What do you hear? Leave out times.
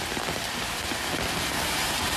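Steady rain with many sharp drop ticks.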